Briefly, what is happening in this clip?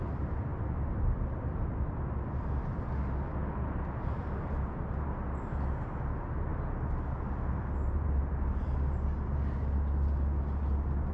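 Outdoor ambience.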